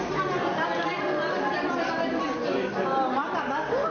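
Several people talking at once: overlapping conversational chatter with no single clear speaker.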